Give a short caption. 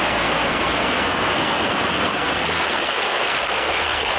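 Shallow, rocky creek running over stones.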